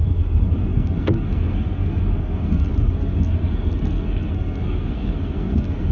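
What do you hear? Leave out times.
A car driving on a wet road, heard from inside the cabin: a steady low rumble of engine and tyres.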